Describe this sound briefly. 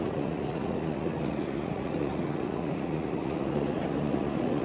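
Airliner cabin noise as the plane rolls on the ground.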